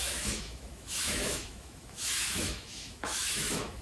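A handheld clay rib drawn in repeated strokes across the surface of a freshly rolled clay slab, a rubbing, scraping sound about four times. It is smoothing the slab and compacting its surface skin.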